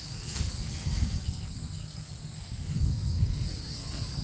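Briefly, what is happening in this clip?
Outdoor ambience: an uneven low rumble of microphone noise under a faint, steady, high drone of insects in the grass.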